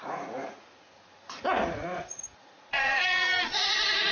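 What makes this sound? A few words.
goat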